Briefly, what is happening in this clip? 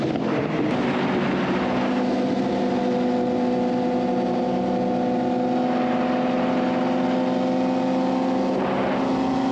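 Sport-bike engines running hard at a steady pitch as the group cruises.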